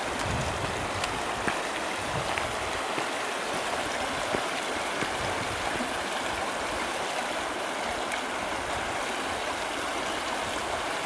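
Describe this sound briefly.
Shallow river riffle rushing over stones, a steady even rush of moving water.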